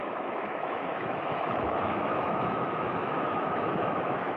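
Sea surf washing over shoreline rocks: a steady rush of water.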